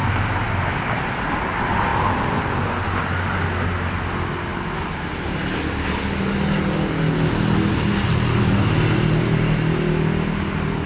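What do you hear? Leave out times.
Road traffic: the steady noise of passing vehicles.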